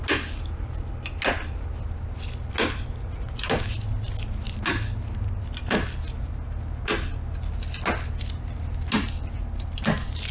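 Front-panel circuit breakers on a stack of EG4 LifePower4 LiFePO4 rack batteries being flipped, about ten sharp clicks roughly a second apart. Each battery is being power-cycled so that its new dip-switch address takes effect.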